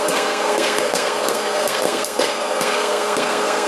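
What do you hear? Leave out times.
Elechomes hot-air popcorn machine running: its hot-air blower gives a steady whirr with a constant hum, over which kernels pop in quick, irregular sharp cracks.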